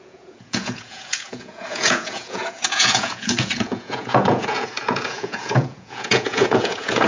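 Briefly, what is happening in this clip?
Cooking utensils being unpacked.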